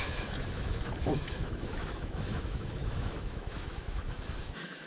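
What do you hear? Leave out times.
Wind rumbling on the microphone over water noise around a fishing kayak.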